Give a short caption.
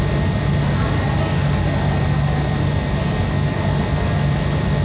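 Steady low hum with a faint high whine: continuous room background noise.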